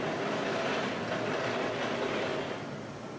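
Shipyard work noise: a steady mechanical rush with irregular metallic clatter running through it, and a sharp clank near the end.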